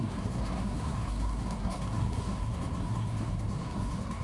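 Split-window Volkswagen bus's air-cooled flat-four engine running steadily at low speed as the lowered bus creeps past.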